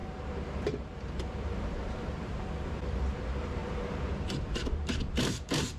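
Cordless power driver tightening the bolts that clamp the window glass to the regulator, in several short bursts between about four and a half and six seconds in, over a steady low rumble.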